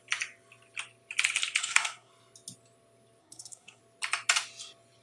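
Typing on a computer keyboard: irregular short runs of key clicks with pauses between, the busiest run about one and a half seconds in.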